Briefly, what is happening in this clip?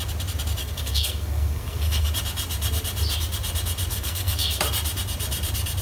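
Sanding stick rubbing over a 1:24 plastic model car body shell in long runs of fine strokes with short pauses, sanding out seam lines. A low steady hum runs underneath.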